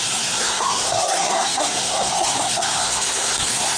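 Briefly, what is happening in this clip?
Chickens clucking softly now and then.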